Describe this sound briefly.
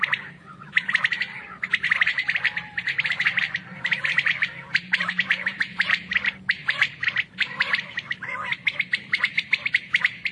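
Quails calling from cloth-covered decoy cages: many short, sharp calls repeating quickly and overlapping into a dense chorus.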